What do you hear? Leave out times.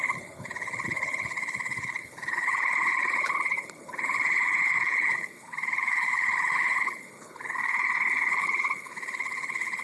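Tree frogs calling at night.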